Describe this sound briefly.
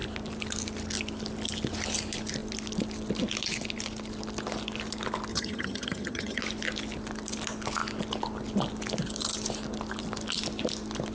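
Dogs crunching and chewing popcorn: a long, irregular run of sharp crunches. A steady low hum runs underneath.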